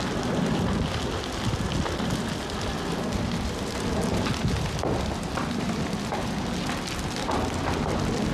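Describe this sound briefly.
A burning building crackling steadily, with a scattering of sharp pops and cracks that stand out above the crackle.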